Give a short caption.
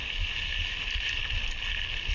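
Mountain bike ridden along a dirt trail: wind buffeting the microphone and the rattles and knocks of the bike over bumps.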